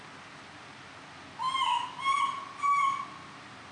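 Three short, pitched animal calls in quick succession, each about half a second long, starting about one and a half seconds in.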